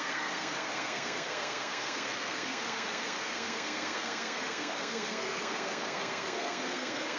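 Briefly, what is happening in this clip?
Steady rush of water running through a salmon hatchery's fry rearing tank, with indistinct voices murmuring underneath.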